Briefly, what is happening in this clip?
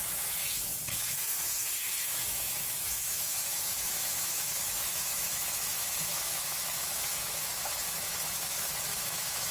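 A slice of ham frying in cooking spray and pan drippings in a square copper-coloured nonstick skillet: a steady hiss of sizzling fat that swells a few times.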